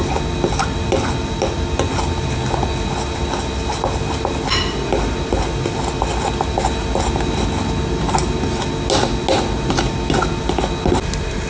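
Metal fork clicking and scraping against a glass mixing bowl while stirring crumbly cookie dough: faint scattered taps, with two sharper clinks in quick succession about eight and a half seconds in.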